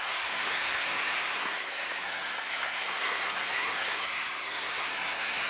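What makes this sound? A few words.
crowd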